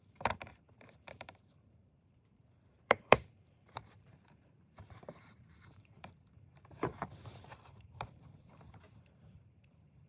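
Handling noise from small leather goods: scattered sharp clicks and taps, with soft rubbing and shuffling between them. The loudest is a quick double click about two and a half seconds in.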